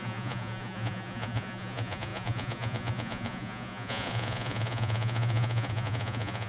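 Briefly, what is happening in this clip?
Gigahertz Solutions HF35C RF analyser's speaker crackling with rapid, dense clicks. This Geiger-counter-style audio signal rises with the strength of pulsed microwave radiation, here from an Elster A3 Alpha smart meter's mesh-network transmissions.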